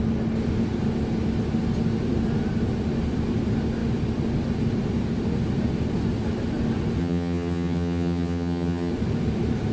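City transit bus cruising, heard from inside the cabin: a steady low drone of engine and road noise with a constant hum.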